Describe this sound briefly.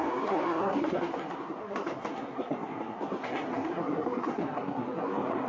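Indian Railways Janta Express passenger coach running at speed, heard from inside the coach by an open window: a steady rumble of wheels on the rails.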